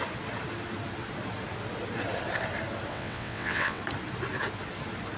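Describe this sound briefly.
Light clicks and taps of a plastic residual current circuit breaker's housing as it is handled and turned over on a hard surface.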